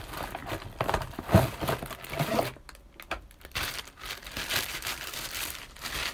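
Clear plastic wrapping crinkling and rustling as a tripod is pulled out of its box and handled in its plastic bag, with a short lull about three seconds in.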